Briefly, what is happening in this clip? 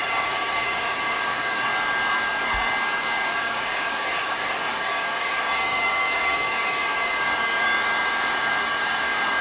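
Handheld heat gun blowing hot air steadily over a freshly washed graphics card circuit board to dry off the alcohol and water.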